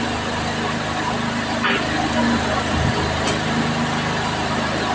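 A sharp crack about two seconds in, from a mangosteen's thick rind being broken open by hand, with a fainter click and a soft low thump a little later. A steady low mechanical hum runs underneath.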